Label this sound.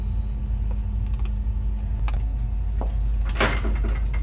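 room tone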